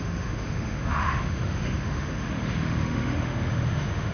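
Night insects, crickets, chirping in a steady even pulse over a low steady rumble, with a brief rustle about a second in.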